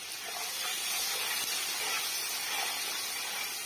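Hot mustard oil sizzling steadily in a metal pot as cumin seeds, bay leaves, cinnamon stick and dried red chillies fry for a tadka. The sizzle grows louder about a second in.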